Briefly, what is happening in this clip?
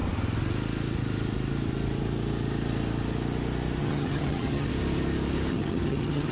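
Motorcycle engine running steadily as the bike cruises along a road, with road and wind rush beneath it.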